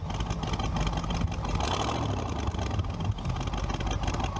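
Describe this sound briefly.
A hot rod's engine with twin carburettors running close up, a loud, steady lumpy rumble as the car creeps forward.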